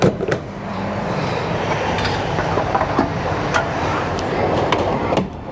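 Fuel station petrol pump running with a steady hum and hiss, with a few sharp clicks near the start and a clunk near the end.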